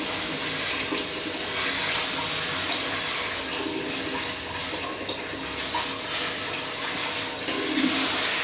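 Water spraying steadily from a handheld health-faucet sprayer onto a split AC's plastic mesh air filter and into a ceramic sink basin, the jet's pressure rinsing trapped dust out of the filter.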